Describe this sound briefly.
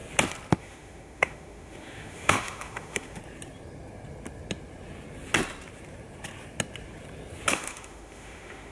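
Bark River Bravo Crusader chopping knife striking a dead wooden branch again and again.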